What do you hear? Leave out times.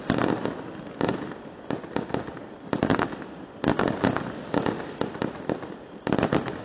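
Fireworks display.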